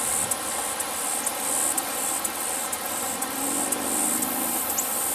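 High-pitched insect chirping in evenly spaced pulses, about two a second, over a faint steady background.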